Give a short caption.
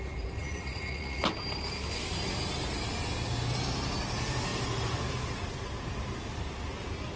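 Bus engine running close by amid road traffic.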